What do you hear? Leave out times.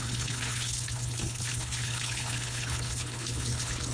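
Dirty carpet-cleaning wastewater pouring steadily from a hose onto a floor drain, splashing and foaming, with a steady low hum underneath.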